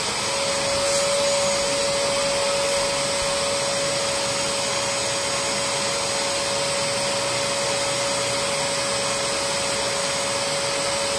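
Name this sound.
carpet cleaner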